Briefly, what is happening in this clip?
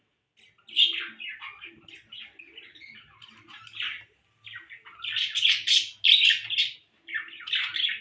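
Pet budgerigars chattering in quick, irregular runs of chirps.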